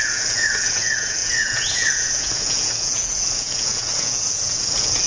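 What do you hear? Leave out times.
Steady high-pitched drone of insects, with scattered short bird calls over it.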